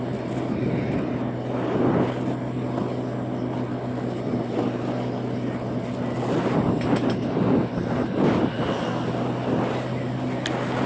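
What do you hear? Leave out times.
Motorbike engine running at a steady speed while riding, a constant low hum under wind and road noise on the microphone.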